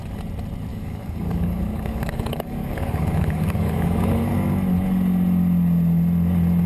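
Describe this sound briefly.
A police motorcycle's engine heard on board while riding a tight, twisting track.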